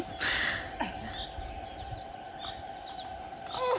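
Small birds chirping in the background. There is a short rush of noise about half a second in, and a brief vocal sound near the end.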